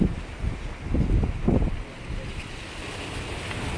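Sea waves breaking and washing over boulders at the foot of a sea wall, with wind buffeting the microphone in loud low gusts near the start and again about one and a half seconds in.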